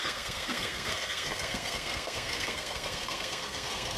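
Heavy downpour: a dense, steady patter of falling rain with many small hits, over a low rumble of wind.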